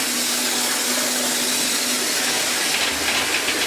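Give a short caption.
OO gauge model Class 45 diesel locomotive running in along the track.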